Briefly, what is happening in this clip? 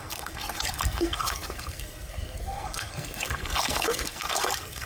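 Hands washing a raw, opened chicken carcass in shallow stream water: irregular splashing, sloshing and dripping as the carcass is rubbed and moved in the water.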